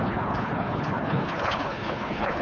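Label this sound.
dog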